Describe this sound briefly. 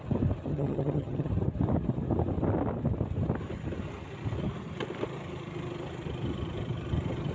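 A motor vehicle's engine running steadily while driving along a rough dirt road.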